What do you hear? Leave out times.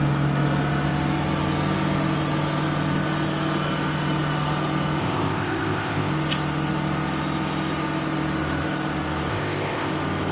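Winch motor running under load, pulling a stuck pickup out of deep mud.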